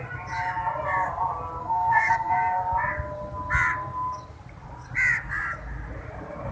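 Crows cawing: about four short, harsh caws in quick succession around two to four seconds in, then two more just past five seconds.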